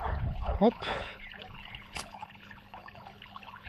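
Pond water sloshing and trickling close by, loudest in the first second. A single sharp click comes about two seconds in.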